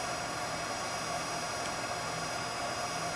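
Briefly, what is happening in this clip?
A football kicked off the turf.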